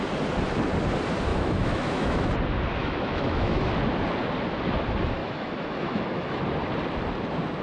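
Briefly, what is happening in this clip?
Creek whitewater rushing and churning around a kayak, with occasional paddle splashes and wind on the microphone.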